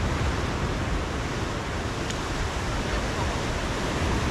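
Sea surf: a steady, even rush of waves with a low rumble underneath, no single break standing out.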